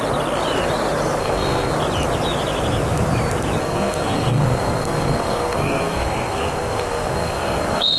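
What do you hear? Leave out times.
Open-field ambience: a steady hiss-like background with scattered small bird chirps and a faint steady low hum.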